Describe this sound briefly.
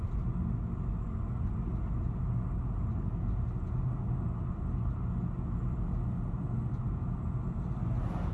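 Car cabin noise while driving on a narrow back road: a steady low rumble of tyres on the pavement and the engine.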